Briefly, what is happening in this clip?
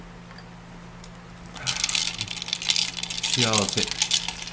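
Curry soba noodles slurped from a bowl.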